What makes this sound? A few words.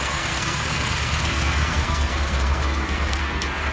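motorcycle engine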